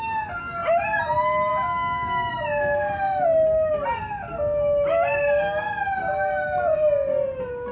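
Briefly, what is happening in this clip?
Dingoes howling: a series of long, drawn-out howls that slide down in pitch as each one ends, with two voices overlapping at times.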